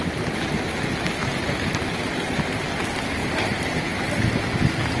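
Strong storm wind rushing past and buffeting the microphone in an uneven low rumble, over a steady hiss.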